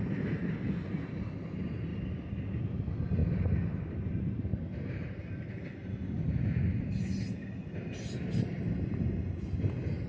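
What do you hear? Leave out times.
Double-stack intermodal cars of a Union Pacific freight train rolling past: a steady rumble of steel wheels on the rails, with faint high wheel squeals over it.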